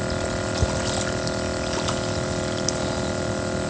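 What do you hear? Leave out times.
Steady hum with several constant tones over an even wash of water-like noise.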